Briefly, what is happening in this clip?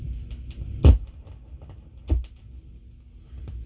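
Stylus running in the blank groove between jingles on a 16-inch vinyl transcription disc at 33 rpm on a Gates CB-500 turntable. Light surface ticks sit over a low rumble.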